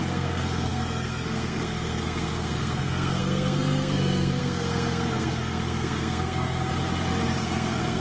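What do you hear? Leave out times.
Off-road 4x4 engine running steadily at low revs.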